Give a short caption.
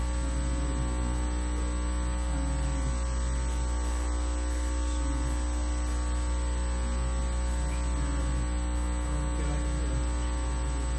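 Steady electrical mains hum with many overtones, unchanging throughout.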